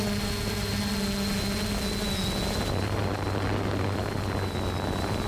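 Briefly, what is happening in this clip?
3DR Solo quadcopter's electric motors and propellers, heard up close from the onboard camera.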